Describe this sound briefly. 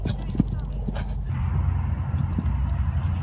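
Pony's hoofbeats at canter on a sand arena, a steady run of muffled strikes with a few louder thumps, over a low rumble and indistinct voices.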